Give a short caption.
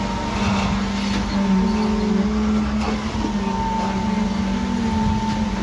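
Steady machine hum with a fainter high whine that comes and goes.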